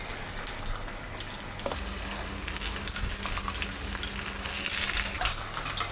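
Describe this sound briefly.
Beancurd-skin pork rolls deep-frying in oil at medium heat, about 150 °C: a steady sizzle with many small crackles and pops.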